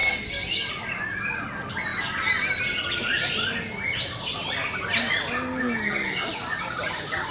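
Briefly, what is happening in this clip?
White-rumped shamas singing, several at once: a dense, unbroken mix of whistles, trills and chattering calls.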